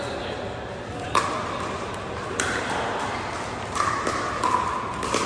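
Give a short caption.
Pickleball paddles striking plastic balls.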